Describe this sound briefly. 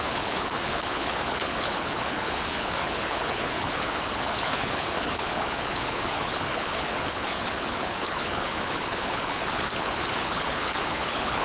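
A steady, even hiss with scattered faint ticks throughout, like rain falling on a surface.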